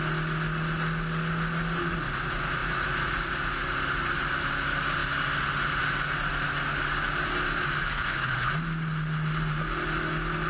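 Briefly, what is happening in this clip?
Spec Racer Ford's four-cylinder race engine running hard at high, steady revs, its pitch dropping and climbing again a few times as the driver lifts and changes gear. Steady wind and road hiss runs under it.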